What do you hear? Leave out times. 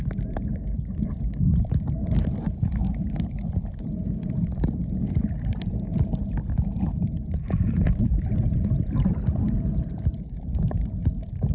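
Muffled underwater rumble and water movement picked up by a submerged camera.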